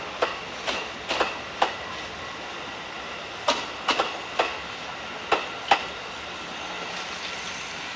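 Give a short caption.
Steel wheels of 35-series passenger coaches clacking over rail joints as the train rolls slowly past.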